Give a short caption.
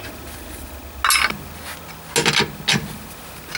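Steel wheel being refitted and its wheel bolts run in and tightened with a four-way cross wrench.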